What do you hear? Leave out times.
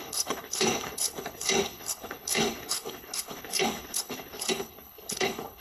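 Wrench clicking in short strokes as it tightens the nut holding the new positive battery cable's terminal on its stud.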